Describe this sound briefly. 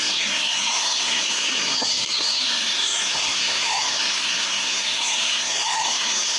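Outdoor ambience with birds calling.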